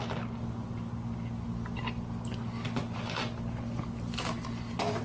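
Soft mouth noises, scattered lip smacks and tongue clicks, a few times over the pause, the loudest a little after four and a half seconds in, over a low steady hum.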